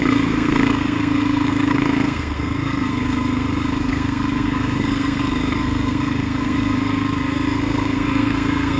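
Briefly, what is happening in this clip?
Off-road vehicle engine running steadily as it rides along a dirt trail, easing off briefly a couple of times.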